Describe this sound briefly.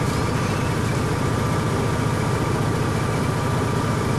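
Four-wheeler (ATV) engine idling steadily with a fast, even low pulse.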